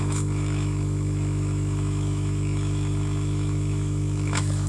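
Hot air rework gun's blower running with a steady hum while it melts the solder to seat a 2.2-ohm surface-mount resistor on a motherboard. A light click comes right at the start and another about four and a half seconds in.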